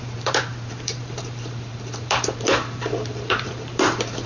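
Plastic clicks and clacks as an auxiliary contact block is fitted onto a motor contactor and snapped into place, about six clicks with the loudest snap about four seconds in, over a steady low hum.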